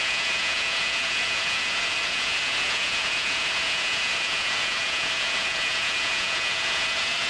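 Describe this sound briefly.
Onboard sound of a model aircraft's motors and propellers: a steady buzzing whine whose pitch dips and rises a little with throttle, a few times, over rushing air noise.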